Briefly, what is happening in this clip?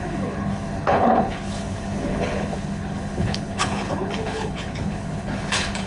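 Tableware clinking at a dining table: cutlery tapping and scraping on plates and bowls in scattered knocks.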